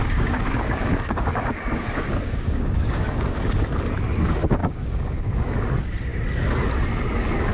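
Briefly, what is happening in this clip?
Wind buffeting the microphone and tyres rumbling over a dirt trail as a mountain bike rolls downhill, with scattered knocks and rattles from the bike over bumps.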